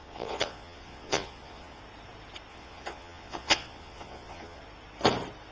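Scattered sharp clicks and knocks of small plastic and metal laptop parts being handled, as the memory module is taken out of its bay on the underside of a notebook. The loudest knock comes a little over four and a half seconds in.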